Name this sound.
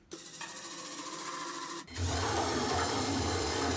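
toy motor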